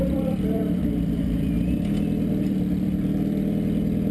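Compact pickup's derby engine running steadily, loud, heard from inside its cab.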